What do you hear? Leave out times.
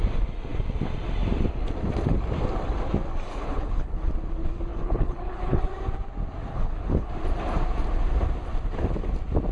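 Wind buffeting the microphone during an electric bike ride, with the faint whine of a Crystalyte 5305 hub motor rising and falling in pitch. Frequent short knocks and rustles come from the camera riding in a shirt pocket.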